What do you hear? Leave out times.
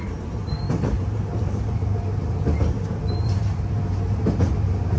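Inside a Fukui Railway F1000 low-floor tram running along the line: a steady low hum with wheel-on-rail rumble and a few short clicks from the track.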